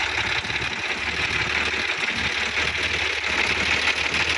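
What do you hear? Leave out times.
Diesel tractor engines running steadily with a fast, even knocking beat.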